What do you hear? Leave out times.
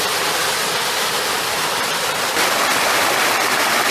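Small waterfall on a mountain stream, water rushing steadily down a narrow rock channel.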